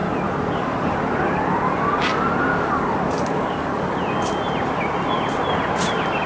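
Steady outdoor background noise at a container port. About two seconds in, a faint tone glides up and falls back, and several short sharp ticks sound in the second half.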